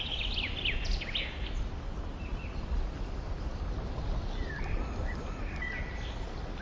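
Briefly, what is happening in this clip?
Songbirds chirping and trilling over a steady low outdoor rumble.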